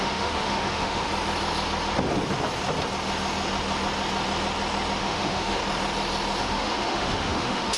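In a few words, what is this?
garbage truck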